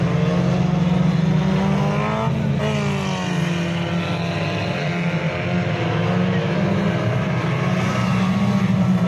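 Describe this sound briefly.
Engines of several banger-racing stock cars running hard around the oval, loud and continuous.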